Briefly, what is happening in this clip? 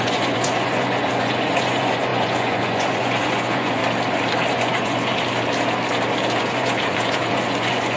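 Chicken pieces sizzling and bubbling in sauce in a frying pan, a steady hiss throughout, with a few light knocks of a wooden spatula against the pan.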